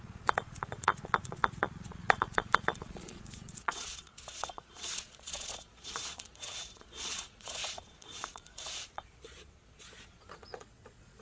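Black peppercorns crackling and popping as they are crushed under the stone roller of an ammikal, a stone grinding slab. From about three and a half seconds in, the roller scrapes back and forth over the crushed pepper in rhythmic gritty strokes, about two a second, which grow fainter near the end.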